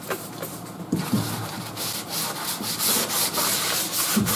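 A cloth rag rubbed over a car's painted sheet-metal inner fender, wiping it down with wax and grease remover before sanding. The quick rubbing strokes start about a second in.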